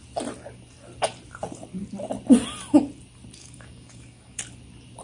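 Mouth sounds of someone eating a sauced fried chicken wing: scattered wet smacks and clicks of biting and chewing. About two and a half seconds in there is a brief rising-and-falling vocal whine.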